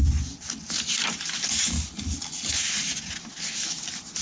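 Paper pages of a handmade junk journal being handled and turned by hand: soft rustling and brushing with a few small clicks, and a low thump just after the start.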